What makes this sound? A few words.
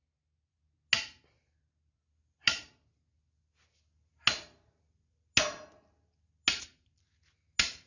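hammer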